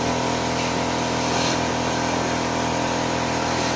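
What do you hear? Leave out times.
Battery-powered spray pump of an air-conditioner cleaning kit running steadily with an even hum while it sprays water over the indoor unit's coil.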